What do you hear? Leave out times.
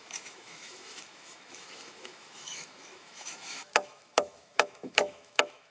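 Light scraping and handling of wood with a single sharp knock early on.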